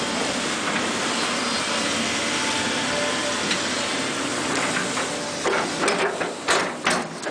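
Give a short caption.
Volvo tracked excavator's diesel engine running steadily under work as the machine moves in the mud.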